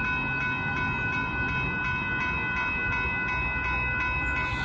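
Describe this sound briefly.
Railroad grade-crossing bell ringing in a quick, steady, repeating rhythm while the crossing gates come down.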